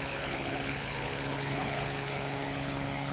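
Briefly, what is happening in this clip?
Diesel tractor engine running hard at a steady speed, holding one even pitch.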